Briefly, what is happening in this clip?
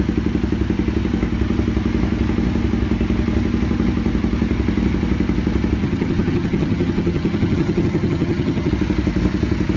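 Ducati Diavel's L-twin engine idling steadily through its new exhaust.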